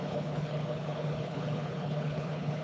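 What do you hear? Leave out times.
A steady mechanical hum.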